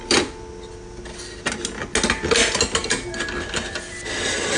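Hurricane oil lantern being put back together: sharp clicks and rattles of its metal frame as the chimney top is lifted and the glass globe pushed back into place, with the loudest cluster of clicks a little after halfway.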